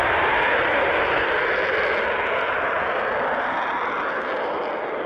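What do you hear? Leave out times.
Jet airplane engine noise: a steady rushing roar with slowly sweeping, phasing bands like an aircraft flying past.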